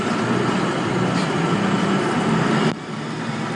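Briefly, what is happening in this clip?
Diesel engine of a cotton module truck running as it drives across a field, a steady rumble.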